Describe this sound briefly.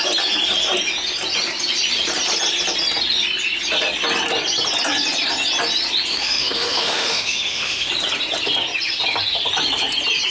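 Canaries chirping and trilling without a break, with repeated flutters of wings and light clicks from wire show cages being handled.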